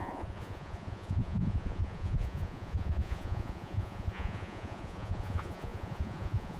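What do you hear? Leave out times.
A puppy and an adult dog moving about on concrete and gritty ground: scattered scratches, scuffs and clicks.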